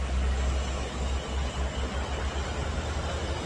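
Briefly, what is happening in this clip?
Cab noise of a moving truck at highway speed: a low engine drone under steady road and wind noise.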